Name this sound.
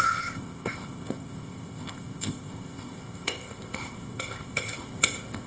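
fork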